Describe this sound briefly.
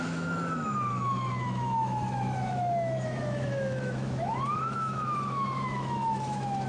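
Fire truck's mechanical siren heard from inside the cab. It winds up quickly and coasts down slowly several times.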